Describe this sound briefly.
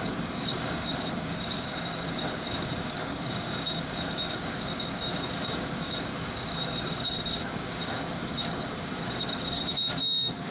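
Metal lathe running as a grooving tool cuts a groove into a spinning metal part.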